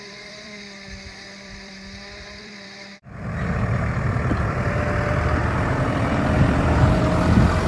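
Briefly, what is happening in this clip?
First a quieter steady hum with several held tones.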